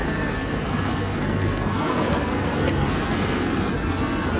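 Steady street traffic noise with a low engine hum.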